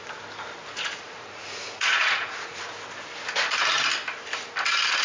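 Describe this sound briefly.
Ratchet of a torque wrench clicking in short bursts as it is swung back and forth, running a main bearing cap nut down on a Ford 8N engine block. A few light metal clicks come first as the socket goes on.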